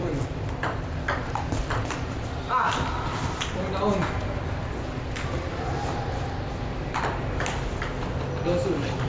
Universidad de Medellín, Medellín, Antioquia, Colombia - Ambiente zona de ping pong Coliseo UdeM
Descripción: Coliseo de la Universidad de Medellín (Zona de Ping Pong).
Sonido tónico: pelotas de Ping Pong, gente hablando y saltando, vehículos transitando.
Señal sonora: silbato, pitos de vehículos.
Técnica: Grabación con Zoom H6 y micrófono XY
Grupo: Luis Miguel Cartagena, María Alejandra Flórez Espinosa, María Alejandra Giraldo Pareja, Santiago Madera Villegas y Mariantonia Mejía Restrepo.